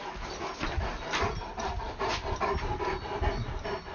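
A large dog panting hard in a rapid run of short breaths, winded from chasing a thrown ball.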